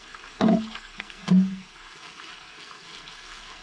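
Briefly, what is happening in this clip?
Small forest stream trickling and gurgling steadily.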